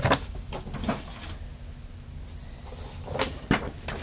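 Paper posters rustling and crackling as they are handled and unfolded, in short rustles at the start, about a second in, and again around three and a half seconds in.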